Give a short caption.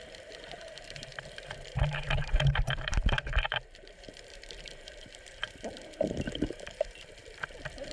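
Underwater sound through a submerged camera: water movement with scattered sharp clicks and pops.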